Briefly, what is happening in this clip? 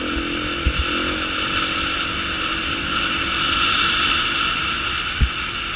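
Beta 350 four-stroke enduro motorcycle engine running under way on a dirt track. The engine pitch falls and rises with the throttle.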